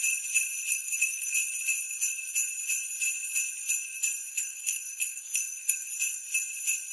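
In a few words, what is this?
sleigh bells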